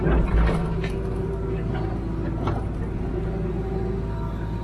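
Hitachi Zaxis 210W wheeled excavator's diesel engine running steadily, heard from inside the cab, with a couple of heavy knocks about half a second in and a few light clicks.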